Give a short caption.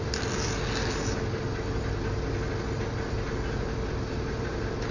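Hydrodermabrasion facial machine running with its suction and water flow on: a steady low mechanical hum with a constant tone.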